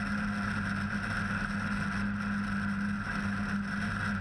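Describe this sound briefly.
Stock Zenoah 26PUM single-cylinder two-stroke petrol engine on an RC race boat, heard from on board.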